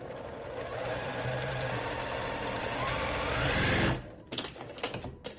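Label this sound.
sewing machine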